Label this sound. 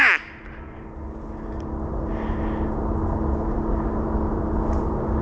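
crow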